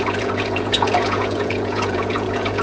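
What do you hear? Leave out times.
Aquarium water circulating.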